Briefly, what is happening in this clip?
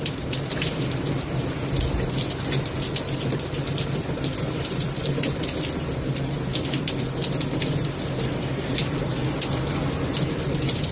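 Steady rainfall, with many individual drops landing close by as sharp ticks over an even hiss.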